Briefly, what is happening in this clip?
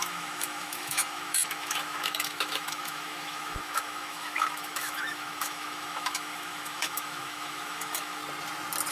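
Kitchen knife cutting pumpkin on a plastic cutting board: sharp taps in quick runs, over the hiss of running water.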